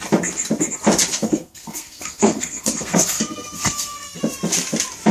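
A baby cooing and babbling in short repeated sounds, two or three a second, with a thin high note held for about a second and a half around the middle.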